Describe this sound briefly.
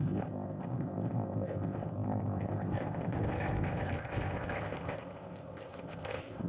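Rumbling road and wind noise picked up by a handlebar-mounted camera on a bicycle riding over asphalt, scattered with many short sharp clicks and rattles.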